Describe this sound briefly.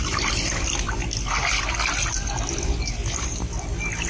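Water splashing and dripping as a wet cast net is drawn up and gathered out of shallow water, in a few short bursts.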